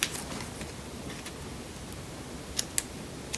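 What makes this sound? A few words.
paper handling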